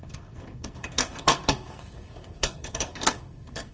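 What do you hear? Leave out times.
Light, irregular metallic clicks and clinks: crimped ring terminals being pulled off a range terminal block's threaded stud by a gloved hand.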